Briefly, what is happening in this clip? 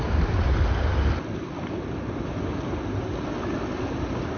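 Steady rushing outdoor noise of wind and surf.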